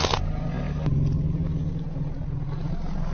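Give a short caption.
A car tyre crushing a hard plastic lollipop toy.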